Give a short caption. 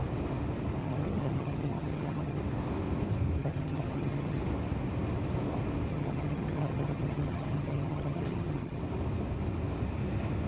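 Steady running rumble of an SJ Intercity train heard from inside a passenger coach at speed: wheels on the rails and carriage noise.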